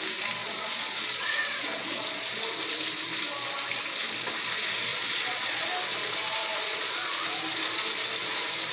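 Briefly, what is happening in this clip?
Flour-coated chicken pieces deep-frying in hot oil in a wok: a steady sizzle of bubbling oil.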